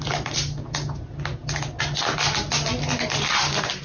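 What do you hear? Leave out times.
Trading-card pack wrapper crinkling and tearing as it is opened by hand and teeth, in irregular rustling bursts.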